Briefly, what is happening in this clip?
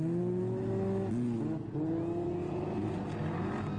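Several bilcross race cars' engines revving hard at full throttle, pitch climbing and dropping again and again as the drivers shift gears and lift for corners, with tyre noise on the loose surface.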